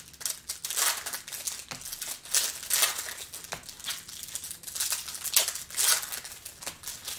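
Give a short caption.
Foil wrappers of 2020 Optic Football hobby card packs crinkling and tearing as the packs are ripped open one after another, in irregular bursts, with the cards handled in between.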